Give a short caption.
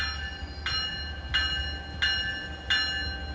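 MBTA bi-level commuter train pulling into the station.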